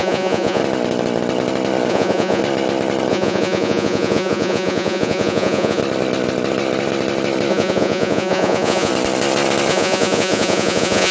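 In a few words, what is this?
chainsaw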